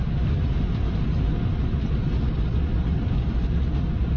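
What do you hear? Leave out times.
Boeing 777 on its landing rollout, heard in the cockpit: a loud, steady low rumble of engines and wheels on the runway.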